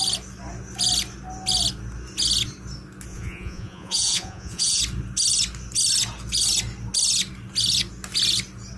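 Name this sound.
budgerigar chick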